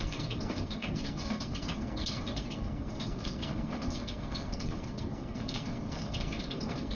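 Milk pouring from a carton into a ceramic mug: a faint run of liquid splashing and dripping.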